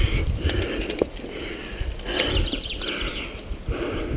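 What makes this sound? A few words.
breathing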